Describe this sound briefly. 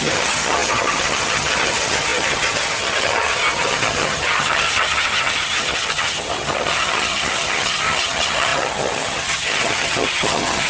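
High-pressure washer jet blasting water against a truck's fuel tank and chassis underside: a steady, loud hiss of spray on metal, with run-off splashing.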